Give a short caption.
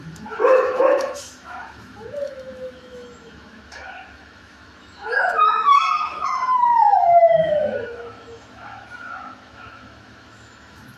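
A dog howling: a few short whines early on.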